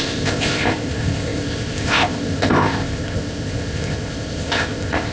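A cooking utensil clicking and scraping against the cookware while stirring sautéing vegetables: a few scattered light clicks, the loudest a single knock just under three seconds in, over a low steady hum.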